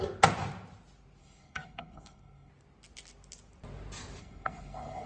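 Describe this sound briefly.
Pork ribs being washed by hand in a stainless steel bowl of water: water sloshing.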